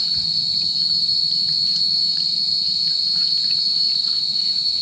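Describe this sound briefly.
A chorus of insects shrilling in one steady, unbroken high-pitched tone, with a few faint light clicks over it.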